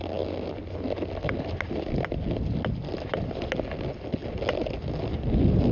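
A polo mallet tapping a ball along the grass: about seven sharp clicks, roughly two a second, over the horse's hoofbeats and wind on the microphone. The hoofbeats and wind grow louder near the end.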